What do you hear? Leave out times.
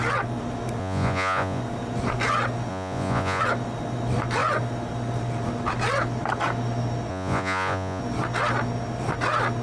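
Knife cutting down through a peeled orange onto a plastic cutting board.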